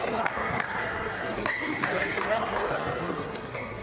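People talking in a large sports hall, with a couple of sharp taps about half a second in.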